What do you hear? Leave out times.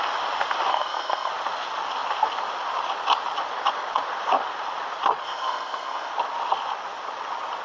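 Bamboo poles of a lashed bamboo raft clicking and knocking as someone steps about on it.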